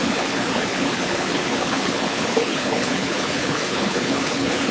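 Steady faint hiss of outdoor background noise, with a few faint ticks.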